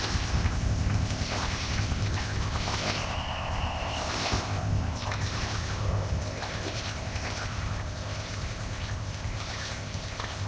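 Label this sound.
waves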